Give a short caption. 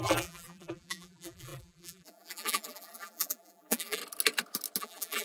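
Scattered clicks, taps and clinks of small metal lantern parts being handled and worked by hand.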